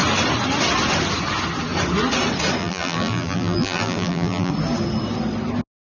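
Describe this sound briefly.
Race car engines running amid a series of sharp crashes as GT cars pile into each other on a street circuit. After a short cut, a single car's engine revs up with a steadily rising pitch.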